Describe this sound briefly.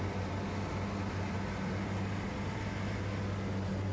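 Engine of a rice harvesting machine running steadily at a constant pitch.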